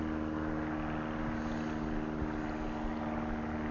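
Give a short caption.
Distant engine running at a steady drone, holding one pitch.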